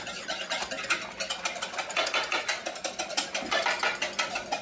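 Wire hand whisk beating wet cake ingredients (egg yolks, oil, water and grapefruit juice) in a mixing bowl, a quick, steady run of clicking and scraping strokes against the bowl as the liquids are mixed together.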